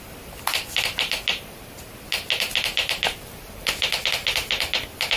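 Three quick runs of light, sharp clicks from the power button on a Ninebot by Segway kick scooter's dashboard being pressed over and over. The scooter does not power up: the controller is water-damaged and has failed.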